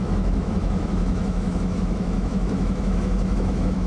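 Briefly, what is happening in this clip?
Diesel freight locomotives idling and working.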